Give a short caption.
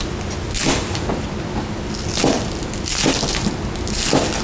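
Chef's knife slicing green onions thinly on a cutting board.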